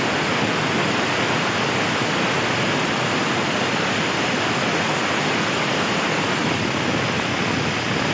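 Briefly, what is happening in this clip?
Makita electric drill running steadily, driving a diamond core bit through a wet glass pane.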